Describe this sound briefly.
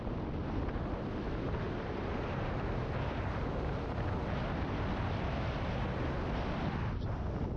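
Heavy wind buffeting the microphone.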